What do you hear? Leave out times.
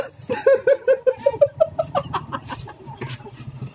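People laughing in quick runs of 'ha-ha' pulses.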